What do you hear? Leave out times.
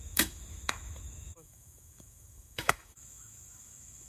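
A Browning Micro Midas compound bow shooting field-tipped arrows, heard as a series of sharp cracks spaced irregularly. A steady high insect drone runs underneath and breaks off at each edit.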